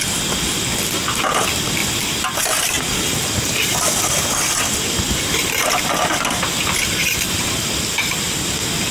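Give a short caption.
Metal camping cookware clinking and clattering as a pot and its lid are handled, over a steady background hiss.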